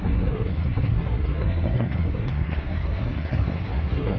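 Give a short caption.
Wind rushing against the microphone at the open window of a moving passenger train, over the steady rumble of its wheels on the rails, with faint scattered clicks.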